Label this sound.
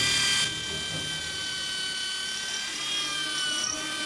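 electric drill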